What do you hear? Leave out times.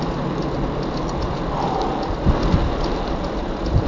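Riding noise from a bicycle on a paved path, with road traffic alongside.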